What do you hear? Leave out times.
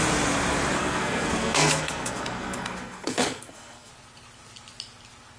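Steady city traffic noise beside a street payphone.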